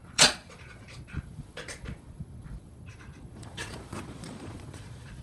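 Handling of a Rock River Arms .308 semi-automatic rifle whose bolt has not gone fully into battery: one sharp clack about half a second in, then a few faint clicks.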